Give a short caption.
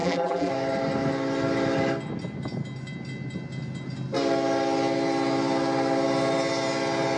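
Mechanical railroad-crossing bells ring rapidly while a Union Pacific freight locomotive's air horn comes in faintly and grows loud as the train approaches. The horn sounds two long blasts, a short louder one and a final long one as the locomotive reaches the crossing.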